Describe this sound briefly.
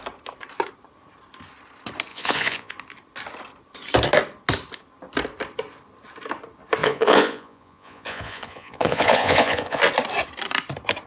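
Plastic toy packaging and small plastic toy pieces being handled: spells of crinkling and rustling mixed with light clicks and taps, broken by short pauses.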